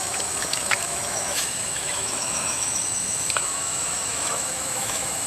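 Night insects keep up a steady high-pitched chorus, with a few faint clicks about half a second in and near the middle.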